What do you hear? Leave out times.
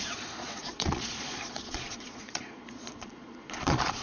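White cardboard mini helmet box being handled by gloved hands.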